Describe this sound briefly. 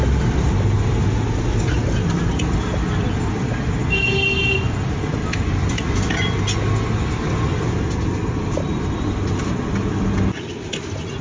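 Roadside street-food stall ambience: steady traffic noise.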